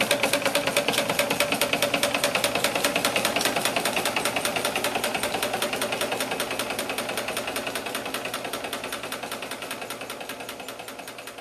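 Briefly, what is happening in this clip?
Antique Märklin Verbund-Lok toy steam engine running under load, driving a toy carousel by a belt.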